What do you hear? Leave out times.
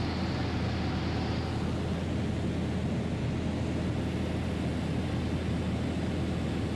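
Steady drone of a light aircraft's piston engine and propeller, heard inside the cockpit of a Scottish Aviation Bulldog trainer in level flight.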